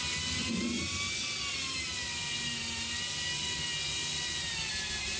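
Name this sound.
power tool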